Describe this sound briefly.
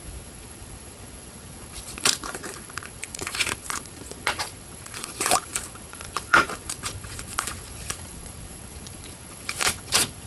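Slime being stretched, squeezed and kneaded by hand, giving scattered sticky clicks, pops and crackles.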